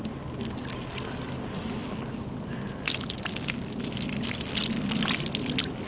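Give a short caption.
Water trickling from a small steel mug into cupped hands and splashing down as the hands are rinsed clean of blood and debris.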